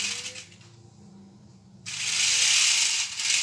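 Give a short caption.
Toy remote-control off-road car with sideways-driving wheels being driven: its small electric motors and plastic gearboxes whirring, with the wheels clattering on the tiles. It runs in spurts.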